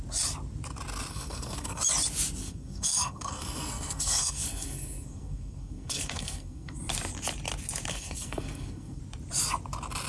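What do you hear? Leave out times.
Flexible fountain pen nib scratching across paper while writing cursive letters and loops, in strokes of varying length with short pauses between them.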